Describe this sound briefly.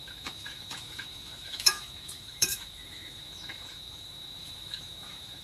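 An insect shrilling steadily in one high thin note, with a few sharp clicks of a metal fork against a ceramic plate during eating.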